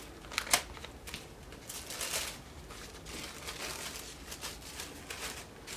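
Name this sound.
shrink wrap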